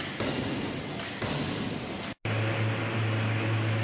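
Heavy forging hammer striking a red-hot steel bar, with knocks about once a second. After a cut, a large industrial lathe turns a big steel roll with a steady low hum.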